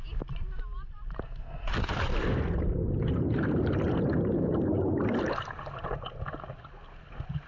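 A plunge into deep water: a sharp splash about one and a half seconds in, then a dense, muffled rush of bubbles heard with the microphone underwater for about three and a half seconds, dropping off suddenly.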